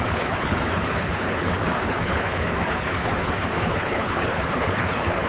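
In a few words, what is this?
waterfall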